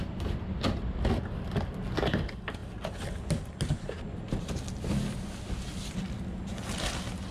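Cardboard parts box being opened and packing paper handled: a run of scattered knocks and clicks, then a longer paper rustle about six and a half seconds in, over a steady low hum.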